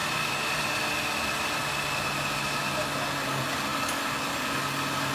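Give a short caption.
Countertop blender running steadily, its motor puréeing soaked black-eyed peas, red pepper and onion with water into a thick batter.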